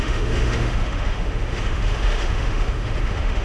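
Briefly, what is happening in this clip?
Faired sport motorcycle ridden at road speed, its engine running under heavy wind noise.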